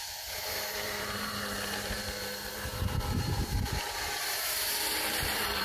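RC autogyro's motor and propeller running in flight, a set of steady tones that grows louder as the model passes low near the end. About two and a half to three and a half seconds in, wind buffets the microphone.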